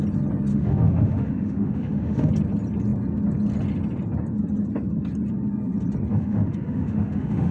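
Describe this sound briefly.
Bogdan T701.10 trolleybus running, heard from inside the cabin: a steady low hum and road rumble, with scattered clicks and rattles.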